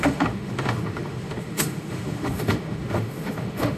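A handful of faint, irregular plastic clicks and taps as hands work the Xerox WorkCentre 3335/3345 scanner's carriage to free its ribbon cable.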